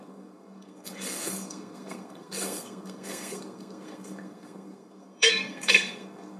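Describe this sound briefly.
A person slurping and chewing a mouthful of spicy instant noodles, a run of short wet sucking sounds.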